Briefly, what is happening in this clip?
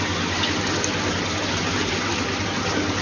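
Steady running, splashing water in an aquarium, with a low steady hum underneath.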